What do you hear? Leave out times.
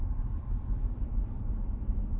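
Cabin noise of a Lexus LS400 cruising at about 130 km/h on winter tyres: a steady low rumble of tyres on the road and wind, with the 4.0 V8 turning around 2,500 rpm underneath.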